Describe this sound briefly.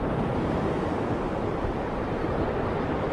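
Sea surf washing and breaking over coastal rocks, a steady rush.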